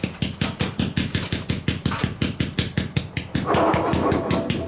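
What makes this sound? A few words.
sugar shaker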